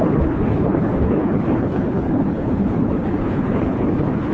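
Molten basalt lava spattering and fountaining in a Hawaiian lava-filled crater, making a steady, loud rushing noise that is deepest in the low range.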